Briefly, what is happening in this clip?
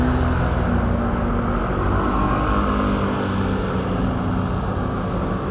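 City road traffic with car engines running, heard over a steady wind rumble on the microphone from riding along the street.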